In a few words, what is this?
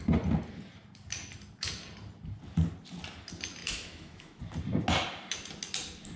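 electric hoist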